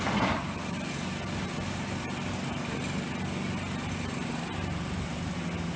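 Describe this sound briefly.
Hitachi EX-1200 excavator's diesel engine running steadily under load.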